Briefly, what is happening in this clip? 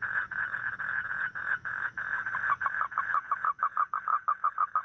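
Toad trilling.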